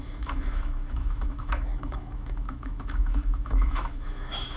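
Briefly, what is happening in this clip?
Computer keyboard typing.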